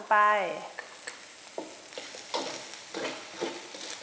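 Spatula scraping and tossing fried rice in a metal wok over a light sizzle of frying. Quick strokes about three a second in the second half as chopped carrot is stirred through the rice.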